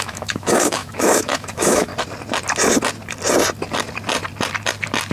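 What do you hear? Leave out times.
Close-up eating sounds of spicy snail noodles (luosifen): noodles slurped up in quick bursts and crisp crunching as the pickled tribute vegetable (gongcai) is chewed, a dense run of short, sharp slurps and crunches.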